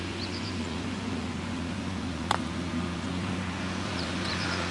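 A single sharp click of a putter striking a golf ball about halfway through, over a steady low hum.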